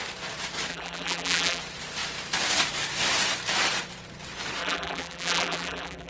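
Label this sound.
tissue paper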